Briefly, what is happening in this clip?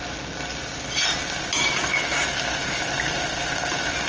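Boondi batter droplets frying in hot oil with a steady sizzle.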